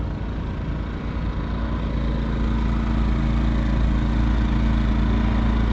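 Small portable generator running steadily at a constant idle, a low even hum that grows a little louder about two seconds in.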